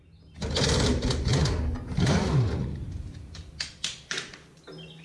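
Hand tools working on a hay baler's pickup reel: a loud scraping and squeaking of parts rubbing together for about two seconds, then three sharp clicks about three and a half seconds in.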